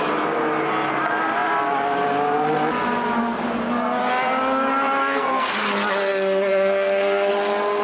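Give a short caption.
Endurance race cars, hybrid prototypes and GT cars, running hard past trackside. Engine notes climb with acceleration and drop at each gear change, with several cars overlapping.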